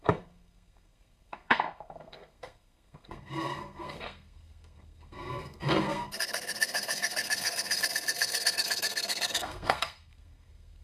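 A handsaw cutting through an old wooden shovel handle clamped in a vise, the handle being cut down for a hatchet handle. The sawing is a fast run of strokes that starts about halfway through and stops suddenly near the end. Before it come a few sharp knocks and clatters of tools being handled on a wooden workbench.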